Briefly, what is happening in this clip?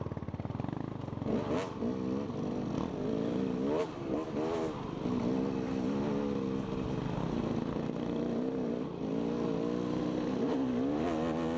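Dirt bike engine heard on board while riding a trail, its pitch rising and falling constantly as the throttle opens and closes.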